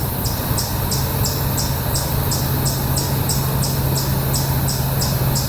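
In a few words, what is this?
insect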